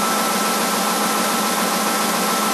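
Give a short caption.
KBA Comet web offset printing press running at speed.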